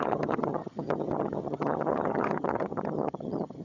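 Wind buffeting the camera microphone: a loud, rumbling, crackling noise that cuts off suddenly at the very end.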